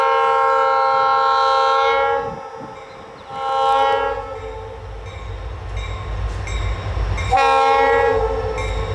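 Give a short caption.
Norfolk Southern diesel freight locomotive's air horn sounding four blasts, the first and last long and two shorter ones between.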